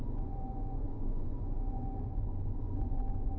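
Steady road and engine rumble heard from inside a moving car, with a Japanese ambulance's two-tone siren close behind, alternating between a high and a low note about every two-thirds of a second. The rumble is the loudest sound.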